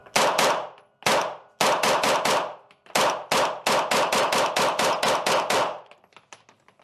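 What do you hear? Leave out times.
9mm CZ Scorpion Evo 3 S1 pistol firing about two dozen semi-automatic shots. The first few are spaced out.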